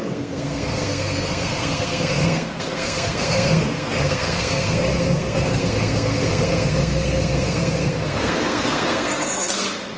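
Ford 351 Windsor V8 crate engine on an engine dyno, its revs falling away at the end of a full-throttle pull and then idling steadily. The sound drops to a lower level about nine and a half seconds in.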